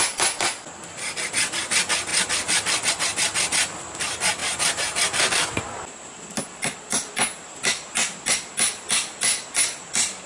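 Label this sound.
hammer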